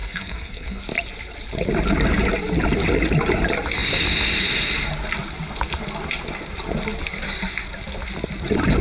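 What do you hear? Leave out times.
Scuba diver breathing through a regulator underwater.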